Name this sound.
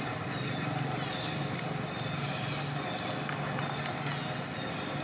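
monkey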